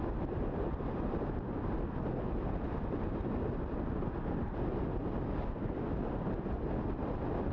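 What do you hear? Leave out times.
Steady wind rush on a bonnet-mounted camera's microphone, over the road and engine noise of an Aston Martin cruising at a steady speed.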